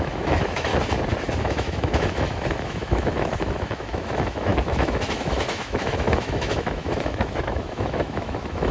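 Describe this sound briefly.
Express passenger train running fast, heard from an open coach doorway: a steady rumble of the coach, with repeated clicks of the wheels over rail joints.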